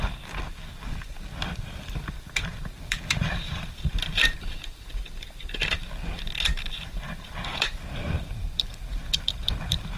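Handling noise: scattered sharp clicks, knocks and scrapes as small objects are picked up and fiddled with by hand, the loudest click about four seconds in and a quick run of ticks around ten seconds.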